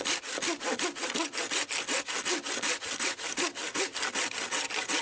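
A hand saw cutting through wood in quick, even back-and-forth strokes, with the blade giving a short squeal on many strokes.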